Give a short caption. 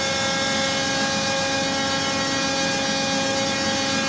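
Steady, faint hum of ship's engine-room machinery with the heavy fuel oil purifier running.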